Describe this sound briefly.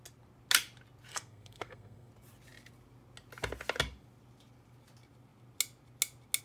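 Parts of a WE Thompson M1A1 gas-blowback airsoft replica being handled and fitted together: scattered sharp clicks and clacks of metal and plastic, a couple of dozen at irregular intervals.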